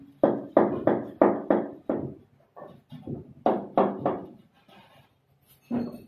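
Hard knocks on a tile panel being fitted at a kitchen counter, about three half a second in two runs of roughly six, with one more near the end. Each knock rings briefly.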